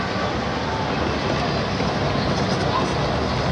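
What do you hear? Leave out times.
Steady background noise of a busy hall, with indistinct voices mixed in.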